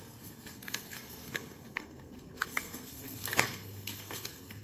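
Small cosmetic product boxes and packaging being handled: scattered light clicks and taps, with the loudest tap about three and a half seconds in.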